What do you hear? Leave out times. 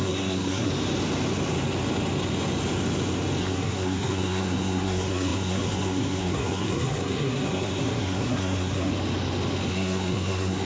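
Small aircraft's engine and propeller running steadily in flight, heard from inside the cabin as a loud, even low drone.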